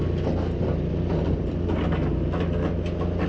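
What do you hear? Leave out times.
Nova GTS1500 wood chipper's engine running steadily at a constant speed, with scattered short cracks and rustles over it.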